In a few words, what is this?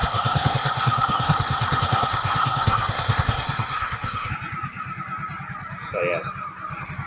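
scooter engine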